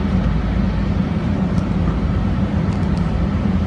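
Airport people-mover train running on its elevated guideway, heard from inside the car: a steady low hum and rumble, with a few faint light clicks about two and three seconds in.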